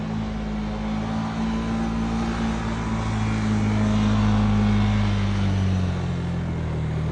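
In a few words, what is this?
ATV engine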